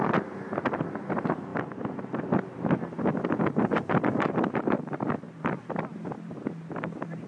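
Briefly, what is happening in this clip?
Jetboat moving at speed: heavy, irregular wind buffeting on the microphone over the steady low hum of the boat's engine.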